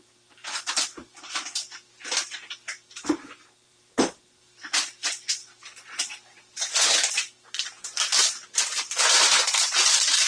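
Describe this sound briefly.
Plastic piping bag crinkling and rustling in irregular bursts as it is handled and filled with buttercream icing, with a few sharp knocks.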